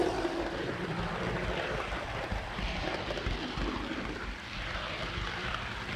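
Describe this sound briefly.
Model train running on its track, heard from a car riding in the train.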